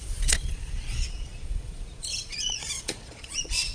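Small birds chirping in a quick run of high, wavering calls a little past halfway, with a few soft clicks and a low rumble underneath.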